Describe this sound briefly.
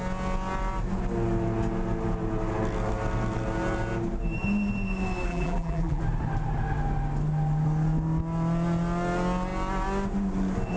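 Race car's engine at high revs heard from inside its stripped cabin.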